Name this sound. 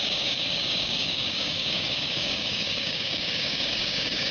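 fountain firework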